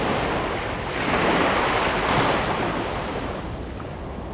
隘門沙灘, Huxi Township - the waves
In the beach, Sound of the waves
Zoom H2n MS +XY
Husi Township, 澎20鄉道, 21 October 2014